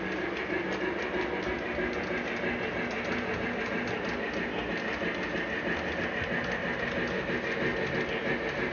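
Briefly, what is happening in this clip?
Lionel O-gauge Santa Fe 3751 steam locomotive and its streamlined passenger cars running on three-rail track: a steady rolling rumble of metal wheels on rail with a constant high hum and light clicking.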